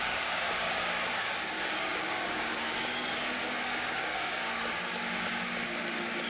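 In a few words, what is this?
crowd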